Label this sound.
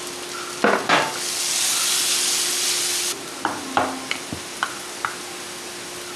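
spoon and bowl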